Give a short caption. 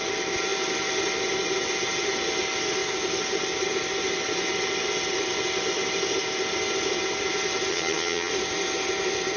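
Fire-extinguisher waste-oil stove burning under forced air from a blower pipe: a steady rushing burner noise with a few steady tones on top, unchanging throughout.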